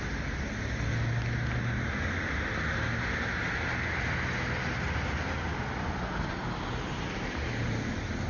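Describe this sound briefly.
Road traffic: a steady wash of city street noise.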